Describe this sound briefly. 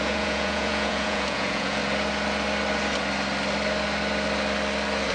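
Kubota compact tractor's diesel engine running steadily under load while pulling a ridging implement through soil.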